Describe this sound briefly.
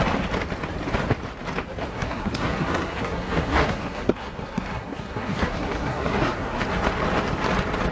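Strong wind gusting against a canvas tent, a loud rushing that swells and eases, with the fabric snapping and shaking many times over.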